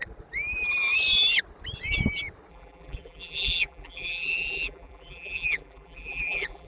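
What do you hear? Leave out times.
Peregrine falcon chicks begging at the nest while being fed.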